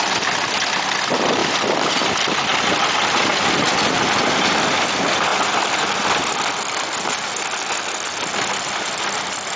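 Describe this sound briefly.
Massey Ferguson 35 tractor engine running steadily as it pulls a reaper-binder through wheat, with the binder's cutter bar and mechanism clattering continuously.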